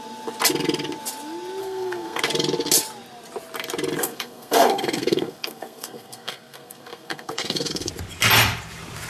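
Scattered small clicks and taps of tools and parts being handled on an opened LG G6 smartphone during reassembly, with the loudest knock near the end.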